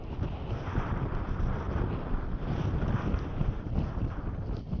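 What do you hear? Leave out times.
Wind rushing over the camera microphone as a downhill mountain bike descends a rough dirt trail, with the tyres rumbling over the ground and scattered knocks and rattles from the bike over bumps.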